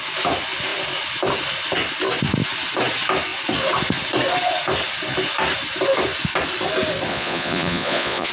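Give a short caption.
Masala with freshly added ginger-garlic paste sizzling in oil in a steel kadai while a metal ladle stirs and scrapes it, with irregular sharp clinks of the ladle on the pan.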